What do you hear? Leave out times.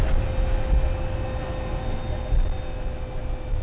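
Karosa B961 articulated city bus heard from inside the passenger cabin while driving at speed: its diesel engine and driveline run with a heavy rumble of road noise and a steady high whine.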